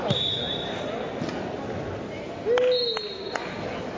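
Crowd chatter echoing in a gymnasium, with two high, steady whistle blasts of about a second each: referee whistles. Near the end a voice calls out loudly, and a few sharp knocks ring out in the hall.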